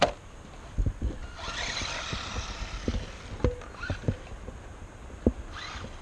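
Footsteps on a dirt trail, a series of uneven soft thumps, with a sharp click near the start and a brief rustling hiss about one and a half seconds in.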